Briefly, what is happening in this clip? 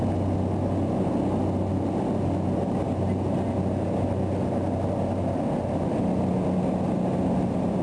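Cabin noise of a Cessna Caravan's single Pratt & Whitney PT6A turboprop and propeller: a loud, steady low drone.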